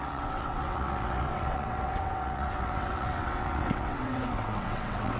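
Yamaha R15 V3's 155 cc single-cylinder engine running at steady revs while riding, with rushing air. The revs dip slightly about three and a half seconds in.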